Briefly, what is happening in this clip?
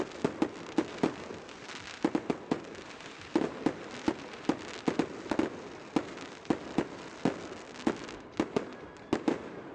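Fireworks bursting overhead in quick succession.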